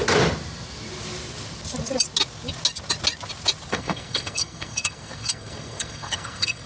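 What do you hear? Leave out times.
A metal spoon clinking and scraping against a stainless steel frying pan as a chapati is flipped and oil is spread over it.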